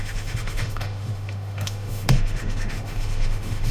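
Scratchy rubbing of a pointing device dragged across its surface as sculpting strokes are drawn by hand, over a steady low electrical hum, with a sharp click a little past halfway.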